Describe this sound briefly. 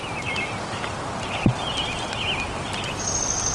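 Small songbirds chirping and twittering in quick, overlapping short notes over a steady outdoor hiss.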